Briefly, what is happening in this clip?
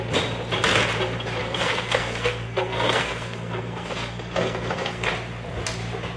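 Bobcat mini excavator's diesel engine running while its bucket breaks through a house's wooden walls and siding, with repeated cracking, splintering and crashes of falling debris.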